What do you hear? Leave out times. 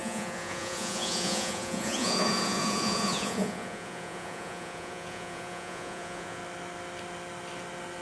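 Stepper motors of a CDPnP desktop pick-and-place machine whining as the gantry head moves.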